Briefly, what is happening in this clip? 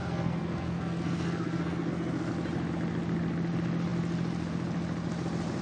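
Passing general cargo ship's diesel engine droning steadily, a low hum over a hiss of water and wind.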